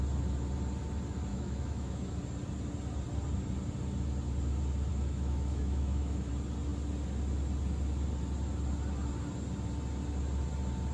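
High-speed passenger ferry's engines droning steadily with a low hum, under a constant rush of wind and water, heard from the open deck while the boat is under way.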